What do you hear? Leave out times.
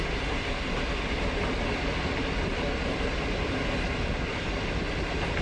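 Passenger train running along the track: a steady, loud rumble of wheels on rail.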